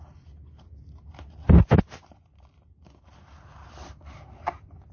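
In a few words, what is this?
plastic wrap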